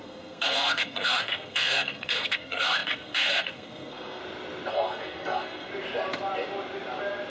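A voice comes through a handheld two-way radio's small speaker, loud and thin-sounding, for about three seconds starting about half a second in: a test transmission over the repeater while its transmit audio level is being turned down. Fainter talk follows.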